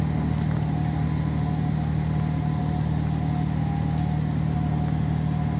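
Ship's diesel machinery running with a steady, even low hum.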